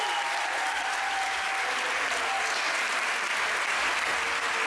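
Crowd applauding steadily, with a few voices calling out over the clapping.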